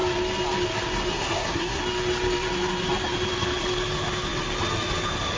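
Dense, steady droning noise with several sustained tones held over it, an experimental noise-and-feedback drone.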